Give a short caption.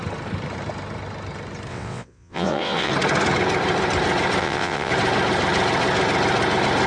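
Vehicle engine running steadily at idle.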